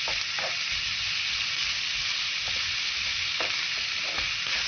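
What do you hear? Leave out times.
Sliced sausage stir-frying in hot oil in a pan, a steady sizzle with irregular clicks and scrapes of the spatula against the pan.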